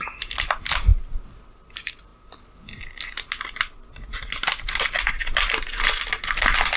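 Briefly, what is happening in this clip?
A few light rustles and taps of a cardboard booster box.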